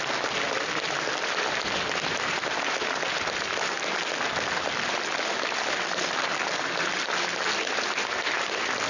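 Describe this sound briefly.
Concert audience applauding: dense, even clapping that holds at a steady level.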